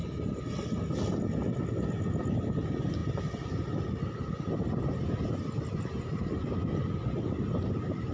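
Motorbike being ridden at a steady pace: the engine running under a dense low rumble of wind and road noise on the microphone.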